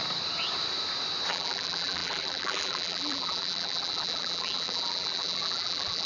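Insects chirring steadily at a high pitch, with two light clicks, about one and a half and two and a half seconds in.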